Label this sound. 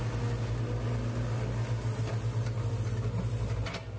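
excavator engine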